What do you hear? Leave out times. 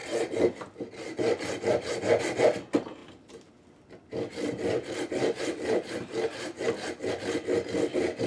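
Silky hand saw cutting through a small piece of wood with fast back-and-forth strokes, in several bouts with short pauses between them.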